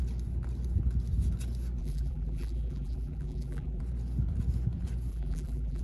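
Baseball trading cards being handled and flipped through a pack, light paper rustles and clicks over a steady low hum, with a few soft low thumps.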